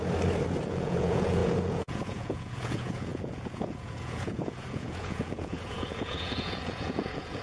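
A tugboat's diesel engine drones steadily as it passes close by, with wind buffeting the microphone. About two seconds in, the sound cuts to gusty wind and water splashing against the breakwater blocks over a fainter engine hum.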